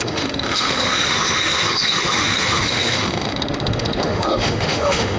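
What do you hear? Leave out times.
Fishing reel being cranked to bring the line in: a steady whir with a thin high tone through it.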